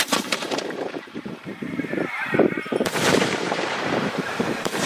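Double-ball aerial firework shells going off: a quick cluster of sharp cracks in the first second, then two loud bangs, one about three seconds in and one near the end, as the shells burst overhead.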